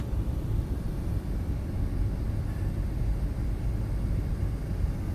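Steady low rumble of airliner cabin noise during the descent to landing: engine and airflow noise heard from inside the cabin.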